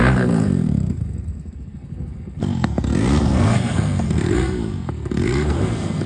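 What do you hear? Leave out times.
Motorcycle engines being revved again and again, the pitch sweeping up and falling back with each blip of the throttle, in two runs of several revs with a short lull between them.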